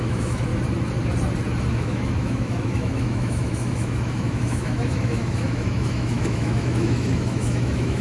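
A steady low engine hum with a constant drone throughout, over a low background rumble.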